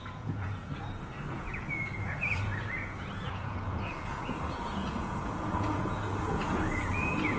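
Molli's narrow-gauge steam tank locomotive running light slowly toward the listener: a low rumble that grows louder near the end. Birds chirp briefly a few times over it.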